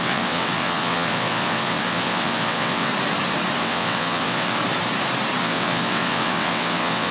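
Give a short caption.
Steady rushing of a river over rocks, with the electric motor and gears of a scale RC rock crawler whirring under it as the crawler climbs.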